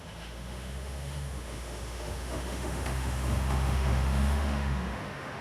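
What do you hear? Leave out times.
A vehicle approaches and passes close by.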